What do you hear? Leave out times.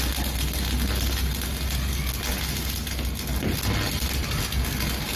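Electric arc welding on a steel roof truss.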